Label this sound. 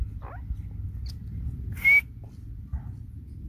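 francolin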